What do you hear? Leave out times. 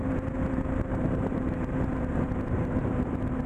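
Honda CB600F Hornet's inline-four engine running at a steady highway cruise, its pitch holding nearly constant, under a constant rush of wind and road noise.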